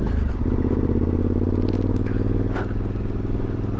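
Suzuki V-Strom motorcycle engine running at low road speed, its note dipping briefly near the start and then holding steady. A few sharp clicks and a crackle of tyres over rock-strewn tarmac are mixed in.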